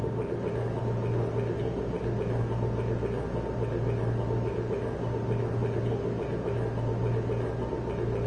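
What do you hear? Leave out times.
A steady low hum over a faint hissing noise.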